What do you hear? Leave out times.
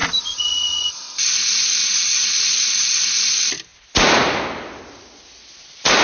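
Clockwork of a 16th-century gilded table ship automaton clicking along with short piped tones.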